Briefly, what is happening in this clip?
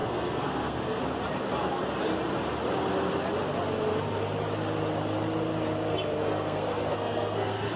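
Army trucks' diesel engines running steadily at low revs, with people talking in the background.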